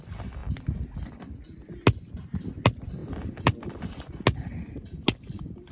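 Small hatchet chopping firewood into kindling: about seven sharp blade-into-wood strikes, coming roughly one every second and speeding up to under a second apart in the second half.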